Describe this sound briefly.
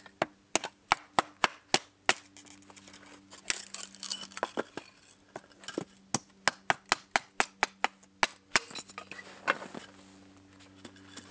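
Hatchet splitting kindling on a wooden chopping block.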